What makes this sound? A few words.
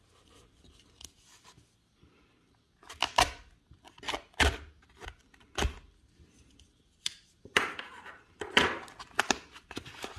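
tape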